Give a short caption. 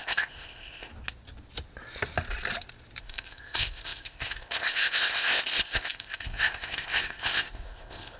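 Foil booster-pack wrappers crinkling and trading cards being handled.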